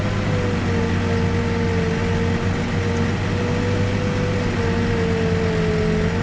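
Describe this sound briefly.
Backhoe's diesel engine running steadily, heard from inside the cab, with a held whine above the engine hum that wavers slightly in pitch.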